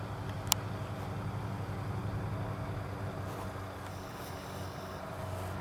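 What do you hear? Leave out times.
Single-engine Cessna propeller plane's piston engine throttled back on landing approach.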